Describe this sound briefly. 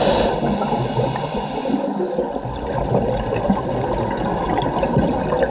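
Scuba regulator breathing heard underwater.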